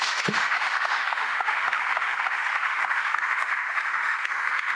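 Audience applause, starting abruptly and going on steadily, with a single low knock about half a second in.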